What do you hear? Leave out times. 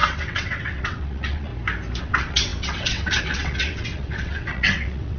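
A dachshund scratching and pawing at the narrow gap beside an air conditioner and at the floor cushion: a run of irregular scrapes, scuffs and rustles, over a steady low hum.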